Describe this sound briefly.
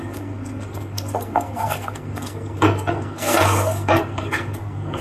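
Kitchen utensil clatter: a glass pot lid lifted off and set down, a spoon knocking paneer cubes from a glass bowl into a steel pot, and a spatula scraping in thick gravy. These are sharp clacks and knocks.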